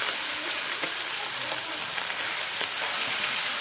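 Minced meat sizzling in hot oil in a wok as it is stirred with a metal ladle: a steady frying hiss.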